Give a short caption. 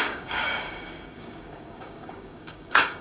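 A santoku knife chopping carrots on a bamboo cutting board.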